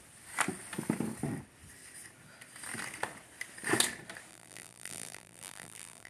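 Rustling and handling noise from a handheld phone being moved about, with two sharp clicks, one about half a second in and one about three and a half seconds in.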